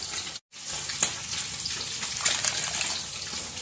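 Pot of water at a rolling boil with rice parboiling in it, bubbling and popping steadily. The sound cuts out for a moment about two-thirds of half a second in.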